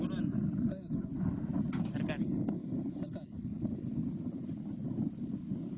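A vehicle engine running steadily, with indistinct voices speaking briefly now and then over it.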